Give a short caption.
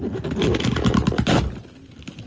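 Cardboard box being handled and scraped at while it is opened, with scattered clicks and several bursts of scraping and rustling.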